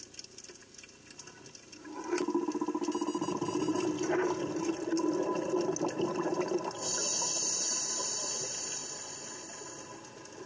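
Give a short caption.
Underwater recording.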